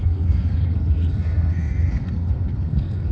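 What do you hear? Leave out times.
Birds calling repeatedly in short rising and falling notes over a steady low rumble.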